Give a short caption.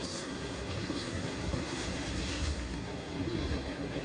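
Florida East Coast Railway freight cars rolling past at close range: loud, steady wheel-and-rail noise with a constant tone running through it.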